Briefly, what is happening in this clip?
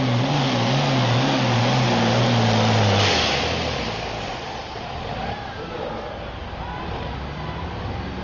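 Turbocharged diesel engine of an International Harvester pulling tractor at full throttle under load, pulling a weight-transfer sled.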